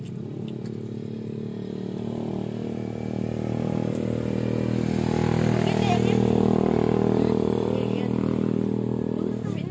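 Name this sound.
motorcycle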